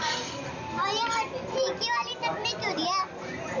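A young girl's high-pitched voice in several short phrases whose pitch rises and falls.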